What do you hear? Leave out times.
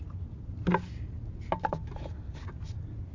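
Liquid poured from a clay jug into a small clay pot, trickling and dripping. A few sharp knocks stand out.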